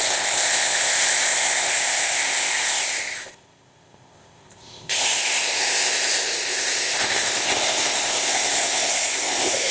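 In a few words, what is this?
electric chainsaw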